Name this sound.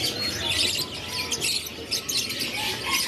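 bird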